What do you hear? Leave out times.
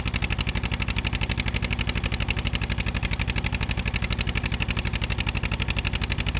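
Hanomag R16 tractor's diesel engine running steadily under load while pulling a trailed plough, heard close up from the driver's seat.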